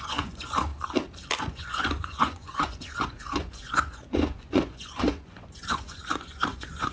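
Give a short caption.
Hard ice being bitten and chewed close to the microphone.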